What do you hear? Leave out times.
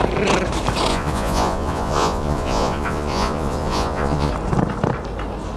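Hoofbeats of a show-jumping horse cantering on a sand arena, a steady run of repeated thuds.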